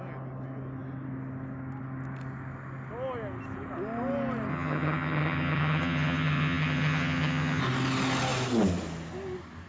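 Short SC-7 Skyvan's twin Garrett TPE331 turboprops on a low pass: a steady propeller drone grows louder as the aircraft approaches. At close range it rises into a loud rushing peak, then drops sharply in pitch as it passes, just before the end, and fades as it flies away.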